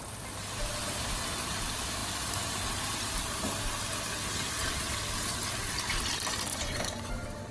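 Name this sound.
pouring liquid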